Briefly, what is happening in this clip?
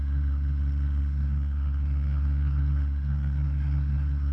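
Aeronca light aircraft's engine and propeller running steadily in flight, a constant low drone that holds the same pitch throughout.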